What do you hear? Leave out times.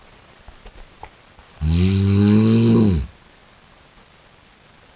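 A person snoring.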